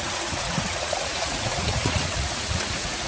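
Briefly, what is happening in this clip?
Backyard pond waterfall splashing steadily as water tumbles over stacked boulders into the pond.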